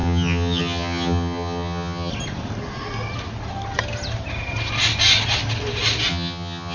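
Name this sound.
bird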